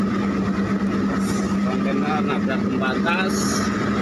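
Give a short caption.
Steady engine and tyre noise heard from inside a car's cabin cruising at highway speed, with a constant low drone.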